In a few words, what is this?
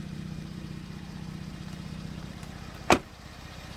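truck engine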